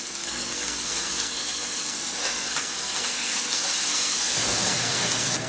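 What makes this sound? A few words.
frying meat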